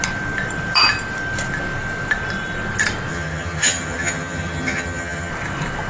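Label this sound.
spoon on bowl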